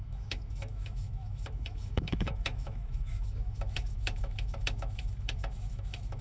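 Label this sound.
fuel priming pump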